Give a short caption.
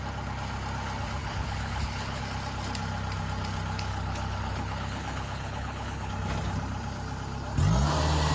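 An engine running steadily.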